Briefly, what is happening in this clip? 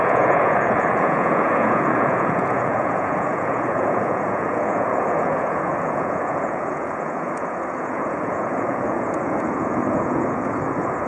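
Twin-engine jet airliner taking off at full thrust, a steady jet rumble with a whine that falls in pitch as it passes.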